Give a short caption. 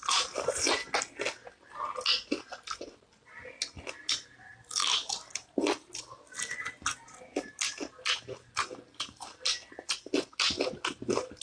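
A person eating by hand, chewing and crunching a mouthful of rice and curry with irregular wet mouth clicks.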